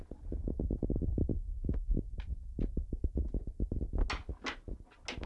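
Rapid low throbbing rumble from a dog and cat tussling at close quarters, loudest in the middle. A few sharper scuffling strokes come near the end.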